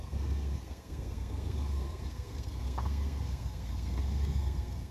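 Small-block V8 engine of a Willys M38A1 Jeep running at low revs as it crawls up a boulder ledge, a deep steady rumble.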